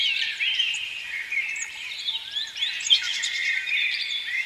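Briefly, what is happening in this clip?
Many birds chirping and twittering together in a dense, continuous chorus of short high calls and trills.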